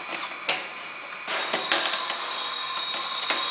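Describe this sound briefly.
Metal parts of a wax match filling machine's pallet clinking and knocking as they are handled and taken apart, over a steady high ringing tone.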